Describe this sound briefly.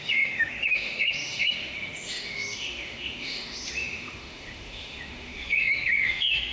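Small birds chirping and twittering.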